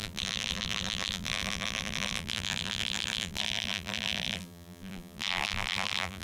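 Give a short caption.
Typing on a Noir Gear Timeless82 mechanical keyboard with lubed Akko V3 Cream Yellow Pro linear switches, PBT keycaps and a polycarbonate plate with foam dampening: a dense run of keystroke clacks.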